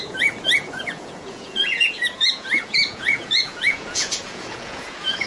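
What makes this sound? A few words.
parrot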